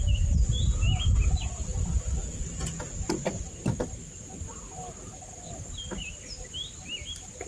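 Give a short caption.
Outdoor ambience of small birds chirping over a steady high-pitched insect drone.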